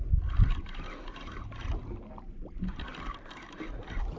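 Wind buffeting the microphone and water lapping and gurgling against a boat's hull, with a Penn spinning reel being cranked as a fish is reeled up from the bottom.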